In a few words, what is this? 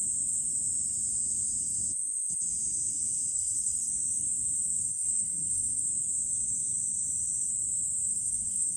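insects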